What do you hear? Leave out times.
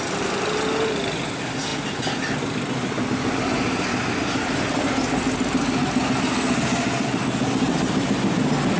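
Road traffic passing, with an Isuzu FTR box truck's diesel engine running as it drives past.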